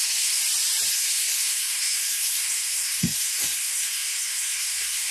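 Steady hiss of steam escaping from a puttu steamer, with a few soft knocks.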